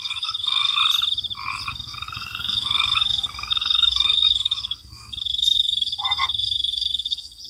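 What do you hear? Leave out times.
Night chorus of calling animals.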